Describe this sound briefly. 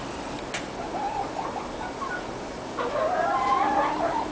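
White-faced Black Spanish hens clucking and calling.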